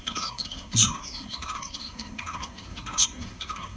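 Caged white-eyes chirping in a quick run of short, downward-slurred notes, several a second, with a few louder, sharper notes among them.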